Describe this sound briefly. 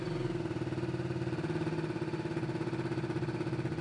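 BMW G310R's single-cylinder engine running at idle through an Akrapovic race carbon exhaust, with several short clusters of throttle blips.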